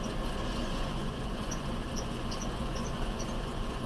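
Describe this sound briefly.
Truck idling while stopped, a steady low engine hum heard from inside the cab. Short, faint, high-pitched squeaks come and go irregularly over it.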